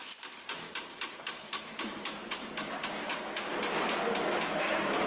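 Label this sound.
testing machine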